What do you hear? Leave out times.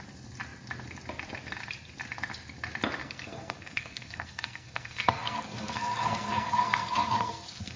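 Whole dried red chillies and cumin seeds sizzling and crackling in hot desi ghee in a small frying pan: the tempering (tadka) for dal.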